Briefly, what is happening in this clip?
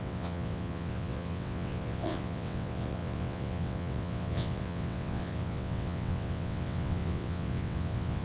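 Insects chirping in a steady, high-pitched pulsing trill over a low background rumble, with a couple of faint clicks.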